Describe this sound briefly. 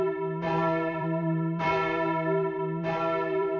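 Church bell ringing, swung.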